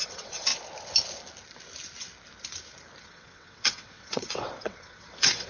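Metal jewelry chains and beads clinking and jangling as a tangled necklace is lifted and handled, with scattered light clicks and two sharper clinks near the end.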